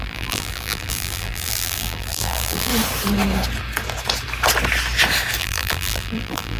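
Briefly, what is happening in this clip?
A paper sticker being pressed and rubbed down by hand onto a journal page.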